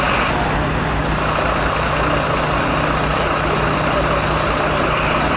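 A parked fire engine's diesel engine running steadily: a constant low hum under an even rushing noise.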